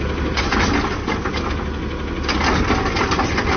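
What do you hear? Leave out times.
Peterbilt 320 automated side-loader garbage truck, powered by natural gas, running while its hydraulic arm lifts and tips recycling carts, with repeated clanks and knocks from the cart and arm.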